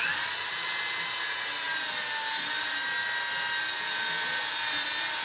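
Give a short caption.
Electric drill with a foam polishing pad buffing polish into a plastic car headlight lens.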